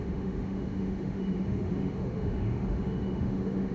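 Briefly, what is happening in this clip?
Boeing 737 MAX 9 cabin noise during taxi: its CFM LEAP-1B engines at low thrust heard from inside the cabin as a steady low drone with a constant hum.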